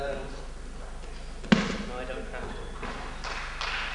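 One sharp thud about two seconds in: an aikido partner thrown and landing on the mat. A man's voice talks before and after it.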